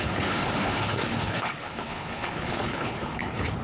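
Rustling and crinkling of a paper takeout bag and a clear plastic clamshell food container being handled, with scattered small clicks and one sharp click about one and a half seconds in.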